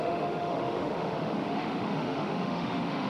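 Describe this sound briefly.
Go-kart engines running on the track, a steady, noisy drone.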